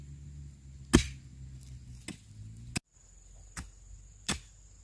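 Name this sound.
wood knocking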